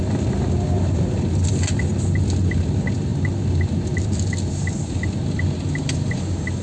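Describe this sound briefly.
Car cabin noise while driving slowly, a steady low engine and road rumble.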